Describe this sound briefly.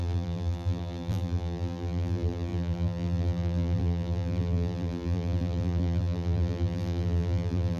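Steady low rumble of a passenger train running along the track, heard from inside the carriage.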